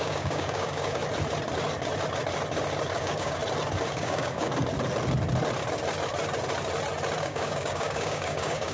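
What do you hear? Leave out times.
Supercharged V8 of a Willys gasser drag car idling steadily.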